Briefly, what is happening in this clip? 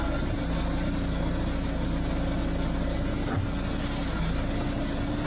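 JCB 3DX backhoe loader's diesel engine running under digging load, close and loud as from inside the cab, its note rising somewhat as the arm works.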